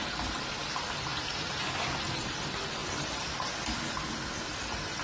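Battered banana fritters deep-frying in hot oil: a steady sizzle as golden pieces are lifted out. A couple of light clicks about three and a half seconds in.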